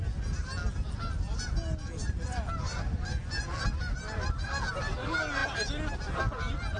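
A flock of Canada geese honking in flight, many calls overlapping continuously, over a steady low rumble.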